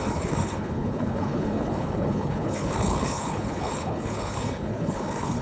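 Bench-mounted Oregon electric chain grinder running steadily while its wheel is dipped onto a saw chain's cutters in short grinding passes. Each pass brings a high grinding hiss of a second or less, several times over. It is touching up the cutting edges of a dulled chain at a 30-degree angle.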